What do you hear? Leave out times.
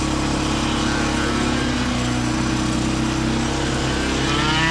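CFMoto ATV engine running while riding, heard from the rider's seat.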